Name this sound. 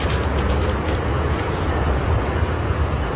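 train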